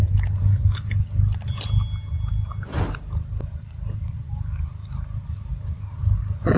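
A macaque chewing papaya with scattered wet mouth clicks. Under it runs a steady low rumble and a constant high whine, and a brief, louder noise comes near the end.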